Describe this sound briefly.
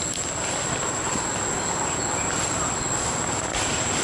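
Steady high-pitched insect drone of the forest, with a few scattered small clicks and rustles.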